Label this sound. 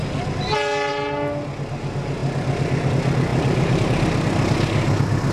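freight train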